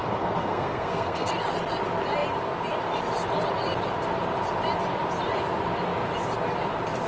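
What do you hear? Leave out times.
Inside a moving car: steady road and engine noise with an indistinct voice talking underneath.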